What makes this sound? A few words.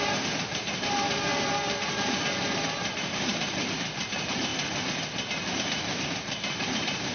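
passenger train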